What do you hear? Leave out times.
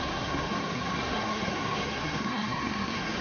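Helicopter engine and rotor noise heard on board the helicopter: a steady, loud drone with several constant whining tones on top.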